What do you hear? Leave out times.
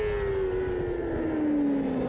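Winged A-Class sprint car's engine heard from inside the cockpit at racing speed. Its pitch climbs along each straight.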